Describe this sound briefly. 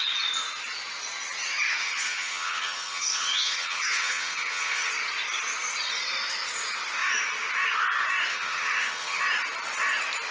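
Outdoor ambience of birds calling and chirping, several short calls with quick falling sweeps scattered through it, over a steady background hiss.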